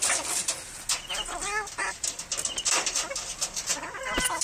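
Hens clucking in two short runs of notes, over many sharp taps and clicks as they peck at mango pieces on a wire-mesh floor.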